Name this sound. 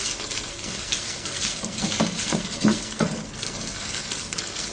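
frying pan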